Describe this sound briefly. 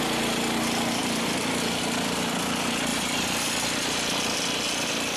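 13 hp Honda-clone single-cylinder gasoline engine on a skid-steer-mounted snowblower running steadily, just started.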